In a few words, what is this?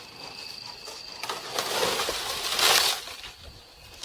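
dry leaves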